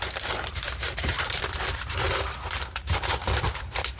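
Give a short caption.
Plastic packaging crinkling and rustling as it is handled, in irregular crackles.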